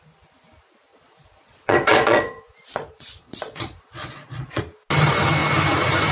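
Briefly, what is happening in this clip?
Electric scroll saw cutting MDF, heard in edited bursts.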